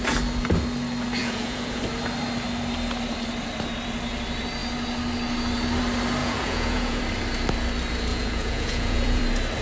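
Small camera drone's motors and propellers running steadily in flight: a constant hum with a thin high whine above it, and wind rumbling on the onboard microphone. A sharp click comes just under a second in.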